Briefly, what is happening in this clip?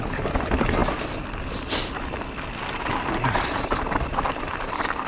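Haibike SDURO FullNine 4.0 electric mountain bike rattling and knocking as it rides over roots and stones.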